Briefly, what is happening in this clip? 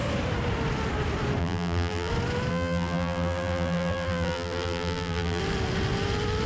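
Quadcopter drone's electric motors and propellers whining, the pitch wandering up and down with the throttle over a steady rushing noise.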